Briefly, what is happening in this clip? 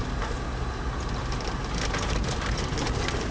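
Mercedes-Benz G-Class engine and drivetrain running steadily, heard from inside the cab as the vehicle drives over a rough, wet road, with many short knocks and rattles over the engine drone.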